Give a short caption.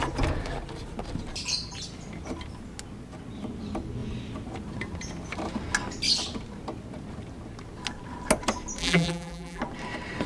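Hand and tool work in a car's engine bay.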